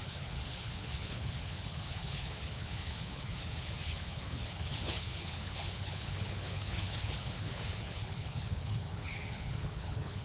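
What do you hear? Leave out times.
Steady, high-pitched insect chorus.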